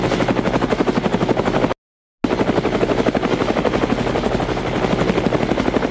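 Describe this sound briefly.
Small electric motor spinning the propeller of a homemade plastic-bottle toy helicopter: a fast, even chopping buzz with a thin high whine.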